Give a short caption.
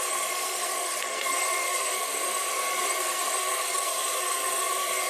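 Sandblast cabinet's blast gun hissing steadily with a thin whine as abrasive grit strips a shotgun's metal parts down to bare metal.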